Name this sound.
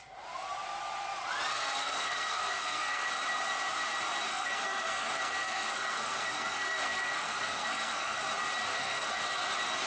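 hair dryer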